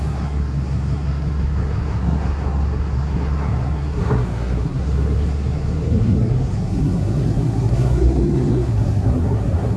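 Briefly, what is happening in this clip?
Wright StreetLite single-deck bus's diesel engine heard from inside the saloon, idling steadily.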